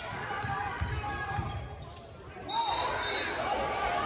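Basketball bouncing on a gym's hardwood court during play, over spectators' voices in a large, echoing hall. The sound grows louder a little past halfway.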